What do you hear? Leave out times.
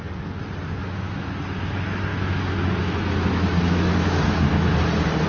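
A road vehicle driving past.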